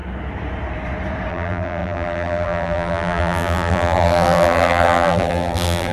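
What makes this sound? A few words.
vehicle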